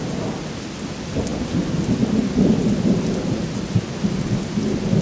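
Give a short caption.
Thunder rolling in a thunderstorm, with rain falling underneath.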